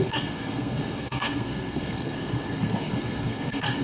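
A few faint, short clicks of a computer mouse, spaced about a second or more apart, as a chart is panned and marked up on screen.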